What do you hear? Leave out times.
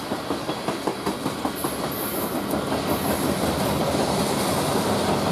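Freight train cars rolling past, their wheels clicking rapidly and steadily over the rail joints with a continuous rumble.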